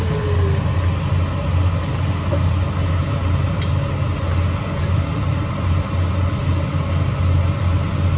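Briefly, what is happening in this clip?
A steady low hum runs under faint talking.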